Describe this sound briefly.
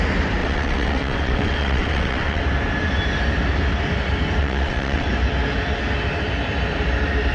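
Loaded autorack freight cars rolling past at track speed: a steady heavy rumble of steel wheels on rail, with faint high wheel squeal running over it.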